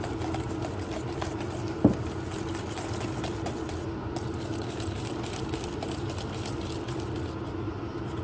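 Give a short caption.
Wire whisk beating egg yolks and grated pecorino into a cream in a stainless steel bowl.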